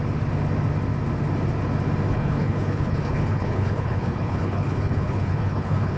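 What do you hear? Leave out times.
AEC RT double-decker bus's six-cylinder diesel engine running steadily under way at road speed, with road noise.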